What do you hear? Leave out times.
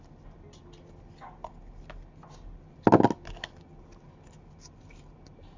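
A foil trading-card pack being torn open and crinkled.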